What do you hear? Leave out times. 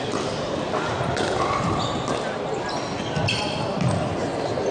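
Busy indoor sports hall: a steady murmur of distant voices with scattered sharp pops of pickleball paddles striking balls on neighbouring courts.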